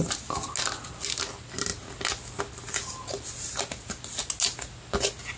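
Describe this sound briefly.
Trading cards being handled and slid into a soft plastic penny sleeve: a faint, irregular string of small clicks, ticks and plastic crinkles.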